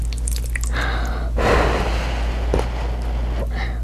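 A soft breath out, close to the microphones, swells and fades between about one and three seconds in. Faint clicks follow as chopsticks gather cream-sauced noodles.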